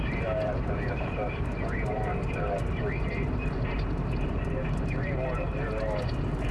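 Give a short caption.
Steady drone of a car's engine and tyres heard inside the cabin.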